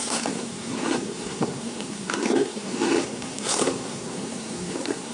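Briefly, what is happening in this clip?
Crunchy Flamin' Hot Cheetos being chewed close to the microphone.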